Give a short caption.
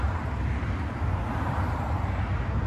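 Road traffic on a city street.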